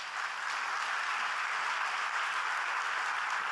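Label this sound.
audience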